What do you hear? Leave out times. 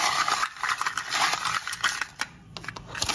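Ice being scooped from a glass bowl with a plastic scoop and tipped into plastic cups: repeated bursts of clattering, crunching ice with short pauses between scoops.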